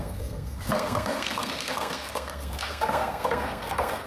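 Small plastic dice rattling and clattering inside a dice cup as it is slid and swirled around a tabletop to stack them, a steady busy clatter that stops suddenly at the end as the dice settle into a stack.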